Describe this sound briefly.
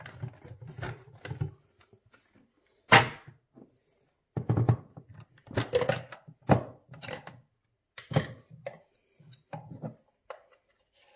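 White vinegar poured from a plastic bottle into a ceramic bowl over a brass tap cartridge, with faint splashing and dripping.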